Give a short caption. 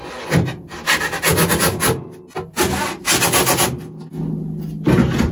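Cordless drill running in several short bursts, drilling holes through the new steel scuttle panel for its fixing screws, with a rasping sound as the bit cuts the sheet metal.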